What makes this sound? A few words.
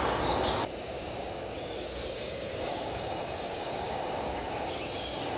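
bird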